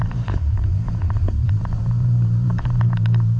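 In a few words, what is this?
jet ski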